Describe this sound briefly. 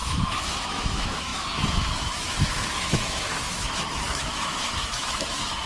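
Garden hose spray nozzle spraying a steady jet of water over the boat's interior and carpet, with a faint steady whine in the hiss.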